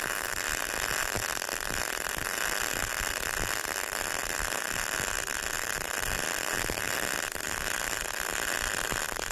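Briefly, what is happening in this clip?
Semi-automatic CO2 arc welding with low-current solid wire, running a vertical fillet weld on a steel T-joint while weaving the torch side to side: a steady, even crackle from the arc.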